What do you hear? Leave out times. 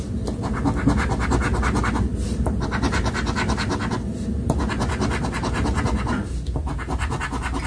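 A coin scratching the coating off a paper instant lottery ticket in rapid strokes, in about five spells with short pauses between.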